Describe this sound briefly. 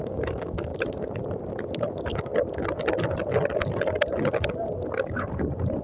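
ATV riding along a rain-soaked road: steady mixed noise of the running machine, tyres through water and wind on the microphone, with many small ticks throughout.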